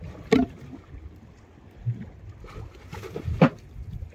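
Two sharp knocks about three seconds apart on a small fishing boat, the second the louder, with faint water sloshing in between.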